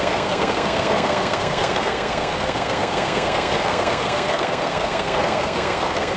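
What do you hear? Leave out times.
Heavy rain falling steadily: an even, unbroken hiss of downpour.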